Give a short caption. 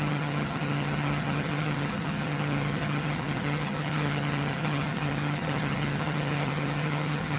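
Kohler K341 single-cylinder cast-iron engine on an Allis Chalmers 416 garden tractor, running steadily at speed to drive the composter attachment.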